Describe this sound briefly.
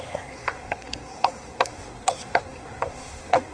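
Wooden spoon stirring in a steel cooking pot, knocking against its sides in light, irregular clicks.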